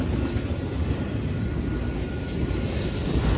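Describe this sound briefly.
Freight train's locomotive horn sounding for a grade crossing: two long blasts of a multi-note chord.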